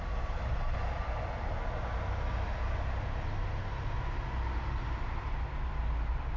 all the mornings of the ... - aug 17 2013 saturday 09:20
Maribor, Slovenia, August 2013